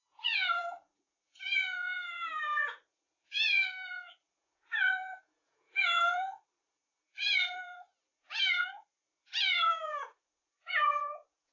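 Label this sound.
kitten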